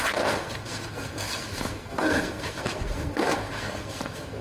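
Tennis ball struck by rackets in a serve-and-rally exchange on a clay court: four sharp pops, the serve about a third of a second in and then shots about one and a quarter to two seconds apart, with fainter ball bounces between them.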